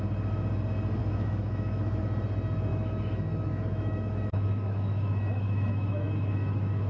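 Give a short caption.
Parked Airbus A320 airliner running on the apron: a loud, steady low hum with several high whining tones held level throughout.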